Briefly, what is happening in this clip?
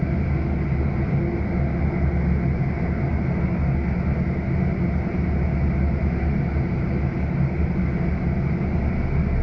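Cabin noise of a Scania N280UB city bus running on compressed natural gas.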